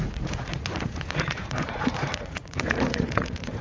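Wood campfire crackling, with many small irregular pops and snaps.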